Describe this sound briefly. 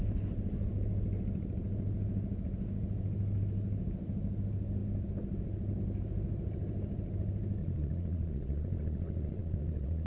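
A steady low engine hum, running evenly without revving.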